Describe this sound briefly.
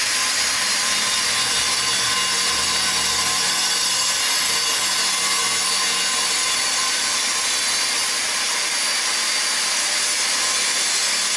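Angle grinder with a large disc cutting into the wall, raising thick dust.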